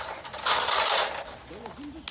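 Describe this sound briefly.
Light metal clinks, taps and a scrape as a stainless-steel mesh fire pit is taken apart by hand: threaded rods, nuts and a flat steel plate knocking against each other and against the perforated basket.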